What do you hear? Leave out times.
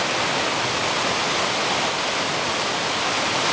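Waterfall rushing steadily, an even noise of falling water with no break or change.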